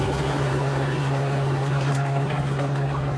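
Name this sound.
bulldozer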